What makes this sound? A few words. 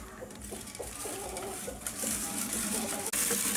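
bird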